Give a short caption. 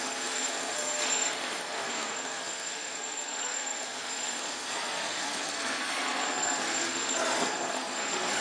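Induction forging furnace line running: a steady machine whir with a thin, very high-pitched whine on top, its loudness wavering a little.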